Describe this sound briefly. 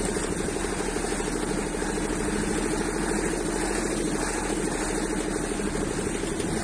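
Vehicle engine running with steady road noise, heard from inside the cab while driving slowly on a rough dirt track.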